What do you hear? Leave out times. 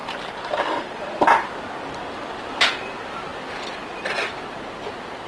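Sharp metal clanks as a 3.4-litre V6 engine hanging from an engine hoist is guided down into a car's engine bay.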